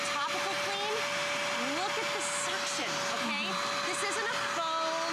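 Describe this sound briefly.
Bissell Spot Clean Pro portable carpet deep cleaner running, a steady motor whine with the hiss of suction as its hand tool sprays and pulls water out of the carpet.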